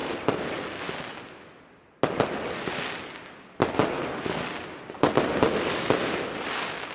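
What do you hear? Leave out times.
Consumer firework batteries (cakes) firing: a rapid, continuous string of shots and aerial bursts.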